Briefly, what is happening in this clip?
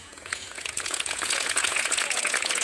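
A crowd of schoolchildren clapping.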